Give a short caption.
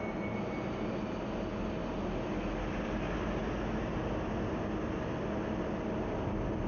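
Military trucks' diesel engines running steadily as the vehicles drive off a cargo ship's ramp, over a constant low machinery hum.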